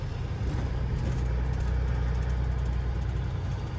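Caterpillar 3406E straight-six diesel in a Freightliner FLD120 tractor running steadily, heard from inside the cab as the truck drives slowly.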